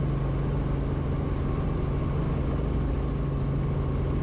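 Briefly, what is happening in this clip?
Helicopter engine and rotor noise: a loud, steady drone with a constant low hum.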